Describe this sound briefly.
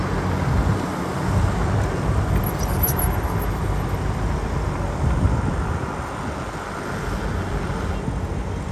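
Heavy earthmoving machinery working: diesel engines running with a steady low rumble, with a couple of brief rising-and-falling whines.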